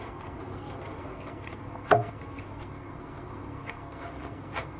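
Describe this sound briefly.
Kitchen knife chopping candied winter melon on a plastic cutting board.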